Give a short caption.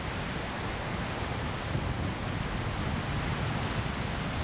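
Ocean surf breaking on a sandy beach, a steady even wash of noise.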